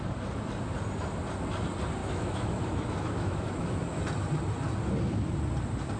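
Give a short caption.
Trams running past on street track: a steady rumble of steel wheels on rails.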